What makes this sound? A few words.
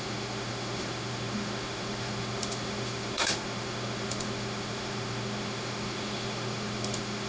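computer hum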